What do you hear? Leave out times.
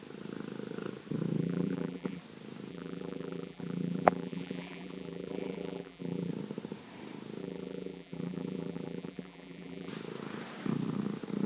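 Domestic cat purring steadily while being stroked on the head.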